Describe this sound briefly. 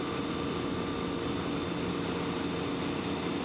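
Fire engine's diesel running steadily while it drives the fire pump, with the hiss of high-pressure water streams from the monitor and deck gun.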